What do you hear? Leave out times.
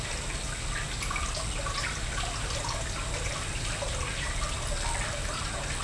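Water trickling and splashing steadily from a garden fountain, over a low steady rumble.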